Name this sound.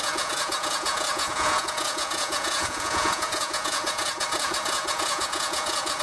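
generator engine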